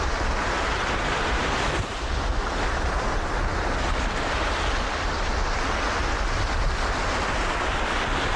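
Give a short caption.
Sea waves washing onto a beach in a steady rush, with wind buffeting the microphone in a continuous low rumble.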